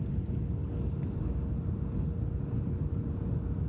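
Cabin noise in a Boeing 737-500 beside the wing on approach with flaps extended: a steady, loud rush of engine and airflow with a constant hum held through it.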